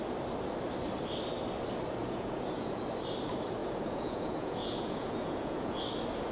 Utena, Lithuania, another squeaking tree
my obsession with trees continues. another squeaking pine tree. this time the sound is produced not by two rubbing trees but by a single pine tree with two tops. first part of recording: geophone. second part: small omni
Utenos apskritis, Lietuva, April 2021